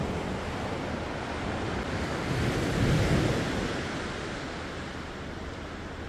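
Ocean surf: waves washing and breaking over rocks, swelling louder about two and a half to three and a half seconds in.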